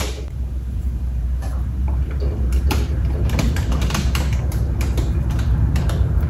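Irregular small clicks and crackles of packaging being handled as rose lily bulbs are unpacked, over a steady low hum.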